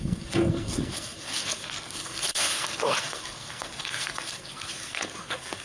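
A large, thin sheet of freshly baked lavash being peeled off a foil-wrapped hot grill lid and handled: scattered light crackles and rustles of the dry bread and foil, with some movement noise.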